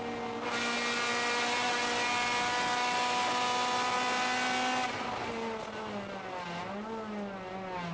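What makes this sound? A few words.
race car engine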